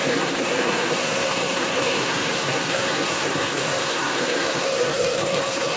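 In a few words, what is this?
truck engine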